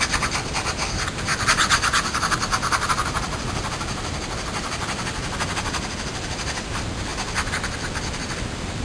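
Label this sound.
pen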